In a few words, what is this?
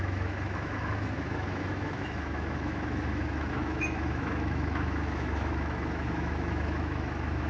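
backhoe loader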